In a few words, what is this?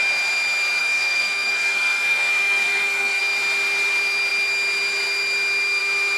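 CNC router spindle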